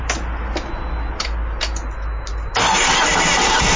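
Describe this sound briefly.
Moto Guzzi V85 TT's air-cooled transverse V-twin being started through its exhaust. A few clicks come first.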